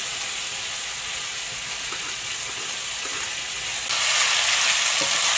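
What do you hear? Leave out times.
Cauliflower and fish pieces frying in an iron kadai, sizzling steadily, while a steel ladle stirs and knocks sharply against the pan now and then.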